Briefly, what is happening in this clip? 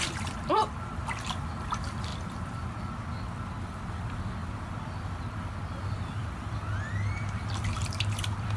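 Siberian husky pawing and sloshing in shallow ice water in a plastic kiddie pool: irregular splashes and drips.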